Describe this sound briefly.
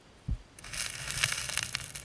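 Underwater, riverbed gravel rattles and scrapes in two bursts as a chinook salmon beats its tail against the stones of the spawning nest, stirring up silt.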